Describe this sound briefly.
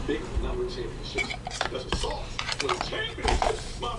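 Trading cards, plastic card holders and card boxes handled on a table: scattered sharp clicks and light rustling.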